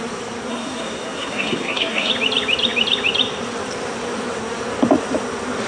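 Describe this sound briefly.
Honey bees buzzing steadily over an open hive's frames, a steady hum.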